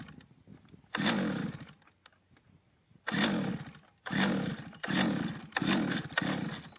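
Two-stroke chainsaw engine of a large RC helicopter being pull-started with its recoil starter: about seven pulls in quick succession, each a short whir that falls in pitch as it winds down. The engine does not catch.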